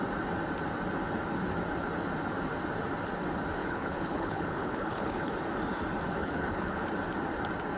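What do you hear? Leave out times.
Steady hum and rush of an idling car with its ventilation fan blowing.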